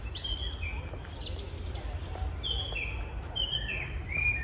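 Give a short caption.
Several songbirds singing at once: many short, overlapping whistled notes and chirps, over a steady low rumble.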